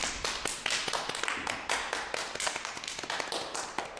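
A small group clapping their hands in a short round of applause, thinning out near the end.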